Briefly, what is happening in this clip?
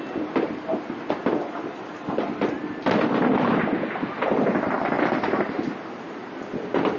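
Aerial fireworks going off: a string of sharp bangs and crackles.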